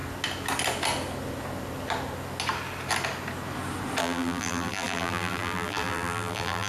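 Irregular small metallic clicks and taps, a dozen or so, as a hand wrench works the bolt on a lawn tractor's battery terminal, over a faint steady hum.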